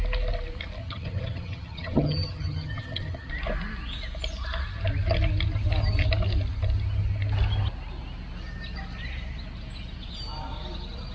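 Metal spoon stirring a drink in a metal camp mug, light clinks against the sides with one sharper tap about two seconds in. Birds chirp in the background and a low rumble comes and goes.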